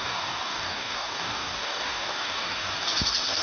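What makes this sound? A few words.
animal calls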